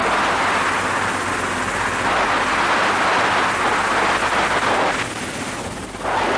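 Helicopter in fast, low flight heard from a camera mounted on the aircraft: a steady rush of wind buffeting the microphone over the engine and rotor noise, briefly quieter for about a second near the end.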